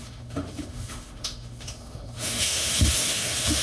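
Kitchen tap turned on about two and a half seconds in, water running steadily into the sink, with a low thump a little later.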